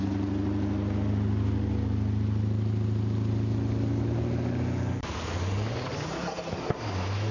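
A car engine running at steady revs as the car drives off. After a break about four and a half seconds in, an engine accelerates, its pitch rising in two runs.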